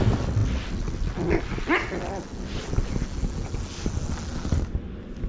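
A small dog gives two short rising yips about one and a half seconds in, over light clicks and taps of paws and a toy ball on a wooden floor.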